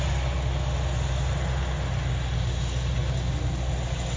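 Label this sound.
farm vehicle engine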